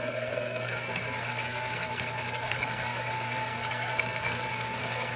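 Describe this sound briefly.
TuffSew portable walking foot sewing machine running steadily as it stitches a strap, its small motor and belt speed reducer giving an even hum.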